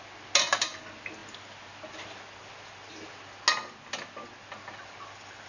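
Metal fork clinking against cookware as pieces of cooked lamb are lifted out of a pot and laid into a clay tagine: a quick cluster of sharp clinks about half a second in, one louder clink a little past halfway, then a few light taps.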